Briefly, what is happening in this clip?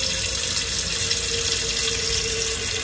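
Kitchen tap running a steady stream of water into a saucepan in a stainless steel sink, filling the pot.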